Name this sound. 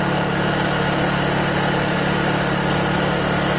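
generator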